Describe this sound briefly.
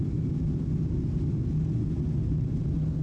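Boeing 777-200 cabin noise at takeoff power, heard from a passenger seat: a steady, loud low rumble of the twin turbofan engines and rushing air through lift-off and the initial climb.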